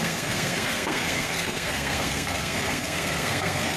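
Heavy hail falling: a dense, steady hiss of hailstones pelting pavement and ground, with scattered sharp ticks of single stones and one louder knock about a second in.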